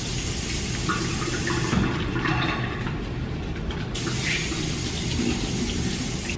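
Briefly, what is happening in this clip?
Automatic sensor faucet running into a restroom sink as hands are washed under it.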